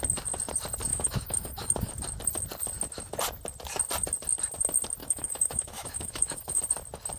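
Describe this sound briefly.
A hiker's footsteps on a mountain road, a steady walking rhythm of crunching steps. A thin, steady high-pitched tone runs underneath.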